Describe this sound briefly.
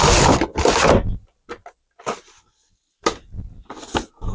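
Cardboard box and plastic blister packaging being handled: scattered taps and rustles.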